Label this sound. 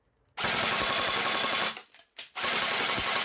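airsoft gun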